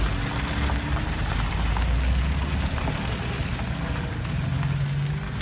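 Vintage MG T-type sports cars driving slowly past on a gravel drive: four-cylinder engines running low and tyres crackling over the gravel.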